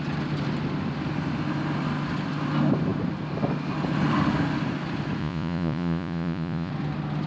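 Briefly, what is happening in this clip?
Caterpillar 535D log skidder's diesel engine running steadily under way with a constant low drone.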